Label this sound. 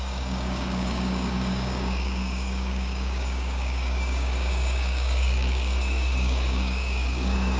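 orbital polisher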